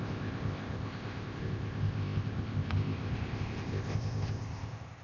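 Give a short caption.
Old van's engine running steadily as it drives off.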